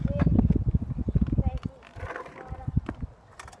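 Stunt scooter wheels rolling on a rough concrete driveway, a rattling low rumble for about two seconds, opened by a sharp clack.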